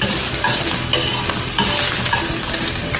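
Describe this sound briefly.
Chopped onion sizzling as it sautés in hot olive oil, stirred with a metal spoon that clicks and scrapes against the pan at irregular moments.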